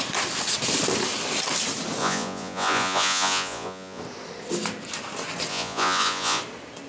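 Paper and card rustling and crinkling as sheets are handled and pages of a project file are turned, with a sharp crackle about two and a half seconds in.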